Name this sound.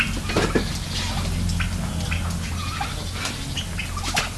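poultry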